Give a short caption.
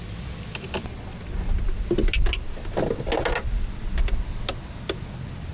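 Sharp clicks and small rattles from crimping pliers and crimp connectors while radio power wires are joined under a dashboard.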